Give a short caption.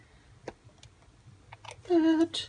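A handful of faint, sharp plastic clicks and taps as glitter is tipped into a small plastic cup of acrylic paint and stirred in with a plastic stir stick.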